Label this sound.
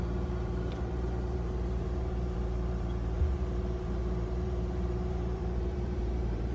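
excavator engine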